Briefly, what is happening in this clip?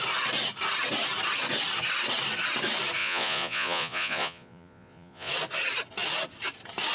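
Ice scraper scraping frost off a car windshield, heard from inside the car through the glass.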